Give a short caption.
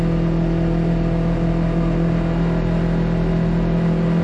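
Yamaha YZF-R3's parallel-twin engine breathing through an Akrapovic full-system exhaust, running steadily at cruising speed inside a road tunnel. The pitch holds mostly level, with small rises and dips.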